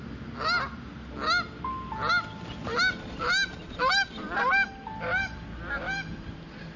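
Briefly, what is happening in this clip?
Canada geese honking over and over.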